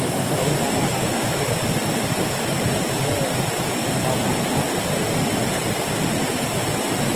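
Steady rushing of a river flowing over rocks, with a faint steady high-pitched tone above it.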